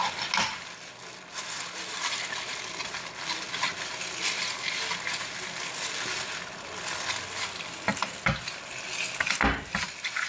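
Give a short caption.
A knife cutting up a whole raw chicken on a cutting board: soft slicing and handling noises, broken by a few sharp chops of the blade striking the board.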